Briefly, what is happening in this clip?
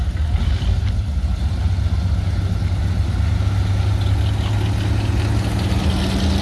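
Engines of classic cars and pickup trucks rumbling at low speed as they pull away one after another.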